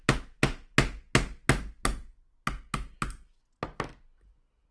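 Hammer tapping a 2 mm pin punch to drive a retaining pin out of an Air Arms CD trigger block: a quick run of sharp taps, about three a second, a short pause about two seconds in, then a few more taps that stop about four seconds in.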